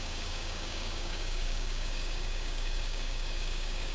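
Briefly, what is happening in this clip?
Saab 9-5 2.0-litre turbo BioPower four-cylinder engine idling steadily, heard close up in the open engine bay. It is running on a freshly fitted serpentine belt and idler pulley, and everything is working nicely.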